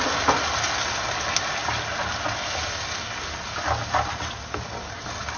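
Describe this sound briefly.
Blended tomato hitting fried onions in a hot frying pan.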